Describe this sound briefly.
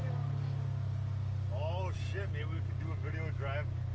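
Polaris General XP 1000 side-by-side's twin-cylinder engine running steadily while driving, heard from inside the cab.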